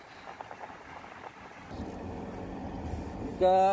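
Car engine and road rumble heard from inside a moving car, growing louder with a steady engine tone from about halfway through. A voice starts briefly near the end.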